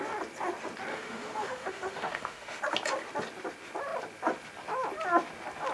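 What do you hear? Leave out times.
A litter of young vizsla puppies squeaking and whimpering continually while they suckle, many short high chirps overlapping.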